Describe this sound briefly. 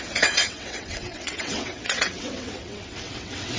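Stainless-steel spoons, forks and ladles clinking against each other inside a plastic bag as a hand rummages through them, with the bag rustling. Several sharper clinks stand out between quieter shuffling.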